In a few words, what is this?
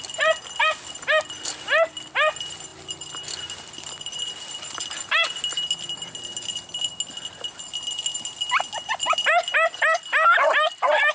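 dog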